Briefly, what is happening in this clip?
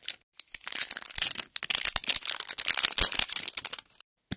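Printed wrapper being torn and crinkled off a Snackles blind-capsule ball by hand.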